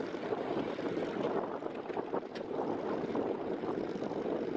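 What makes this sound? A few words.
tractor engine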